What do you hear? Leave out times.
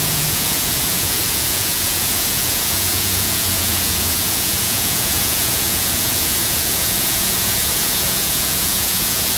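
Water jets of an automatic gantry car wash spraying over a car.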